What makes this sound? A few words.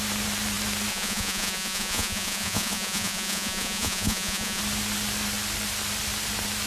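soundtrack hiss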